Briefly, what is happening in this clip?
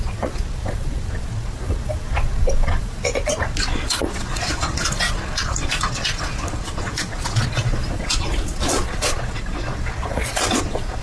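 Close-miked eating sounds of a person chewing a braised pork and glass-noodle stew: irregular wet chewing, lip smacks and mouth clicks, with a couple of louder smacks. A low steady hum runs underneath.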